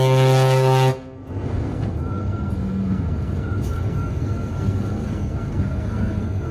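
A single loud, low horn blast, cutting off about a second in, followed by a steady low engine rumble.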